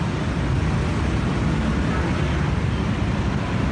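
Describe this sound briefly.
Steady road-traffic noise from a congested city street, a continuous low rumble of cars and motorbikes. Faint short high chirps come and go now and then.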